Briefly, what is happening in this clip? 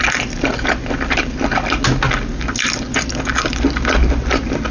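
A person chewing bites of sausage with a snappy casing: repeated wet chewing with many small crunches and clicks.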